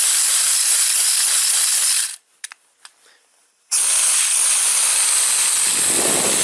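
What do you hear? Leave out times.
3D-printed air-powered Wankel rotary engine running on compressed air: a loud hiss of rushing air over a whir whose pitch rises and falls as the rotor speeds up and slows. The air is shut off and reopened several times.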